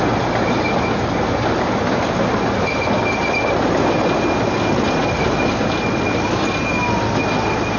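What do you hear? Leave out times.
15-inch gauge ride-on train rolling along the rails, its wheels rumbling steadily.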